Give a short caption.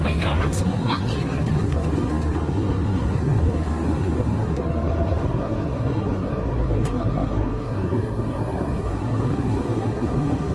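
Steady low road and engine noise inside the cabin of a car driving at speed on a highway.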